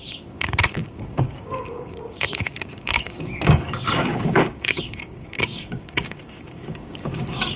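Tin snips cutting a stainless-steel braided hose: irregular sharp metallic clicks and snips as the braid strands are cut, with the loudest snips about three and a half and four and a half seconds in, and small metal clinking from the line.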